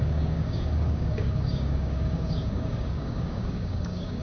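Low, steady vehicle engine rumble of a car moving slowly, with faint high chirps repeating about twice a second over it.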